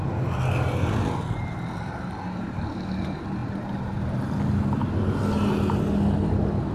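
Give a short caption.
Street traffic: engines of cars and trucks running and passing in a steady low rumble, with several vehicles swelling up and fading away.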